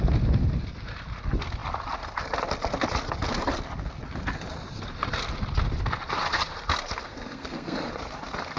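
Mountain bike rolling down a rocky trail: tyres crunching over loose stones with many irregular sharp clicks and rattles. Wind buffets the microphone for about the first second.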